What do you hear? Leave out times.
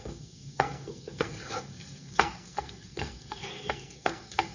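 Wooden spatula stirring and scraping a potato filling around a non-stick kadai, with irregular knocks against the pan.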